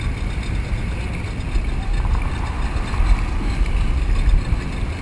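Steady low rumble and hiss of wind and water around a small open boat at sea, with no distinct events.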